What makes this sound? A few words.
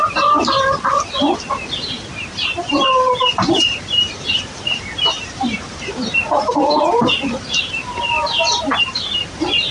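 pheasant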